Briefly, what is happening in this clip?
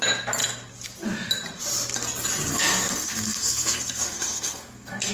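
Eating utensils clicking and clinking against plates and bowls in irregular, scattered taps, over a low steady hum.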